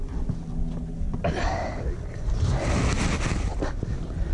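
Rumble and handling noise on a body-worn action camera's microphone as the climber scrambles on sandstone, with two longer bursts of scuffing hiss, about one and a half seconds in and again around three seconds in.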